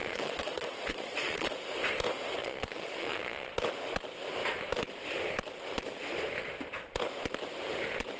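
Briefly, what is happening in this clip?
Several handguns firing rapid, overlapping strings of shots at bowling pins.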